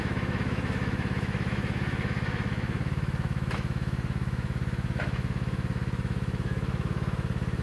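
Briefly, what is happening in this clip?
Troy-Bilt Bronco lawn tractor's 19 hp Kohler Courage engine running steadily.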